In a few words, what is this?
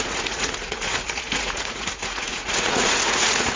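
plastic bag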